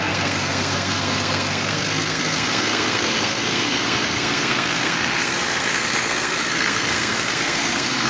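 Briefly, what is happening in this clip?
Diesel farm tractor engine running steadily as the tractor drives across soft ground pulling a trolley loaded with soil. Its speed shifts a few times.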